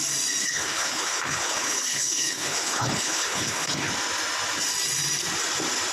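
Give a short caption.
Electric meat band saw running steadily, its blade cutting through boneless beef silverside as the meat is pushed through in slices and cubes.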